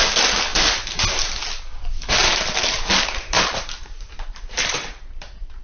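Clear plastic LEGO parts bags crinkling and rustling as they are picked up and shuffled around, a run of quick irregular crackles that thins out near the end.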